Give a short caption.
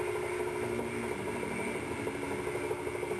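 Steady machine drone in a machine shop: a constant mid-pitched hum with a fainter, higher steady tone above it, running without change.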